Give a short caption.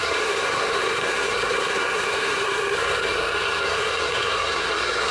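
Scroll saw running steadily as its blade cuts a straight line through a thin patterned wood piece, a constant pitched motor hum.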